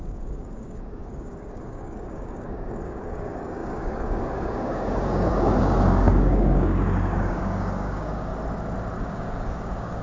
Løkeneshalvøya, 1392 Vettre, Norway, a meadow
26 August 2013